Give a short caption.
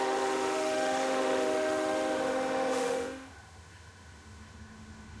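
Union Pacific GE ES44AC diesel locomotives passing with an intermodal train. The lead unit's air horn sounds two long, multi-tone blasts.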